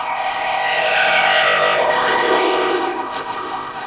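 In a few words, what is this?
freight train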